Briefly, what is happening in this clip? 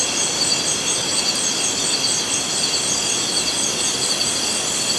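Night chorus of crickets, a steady high chirring with a fast pulsing texture.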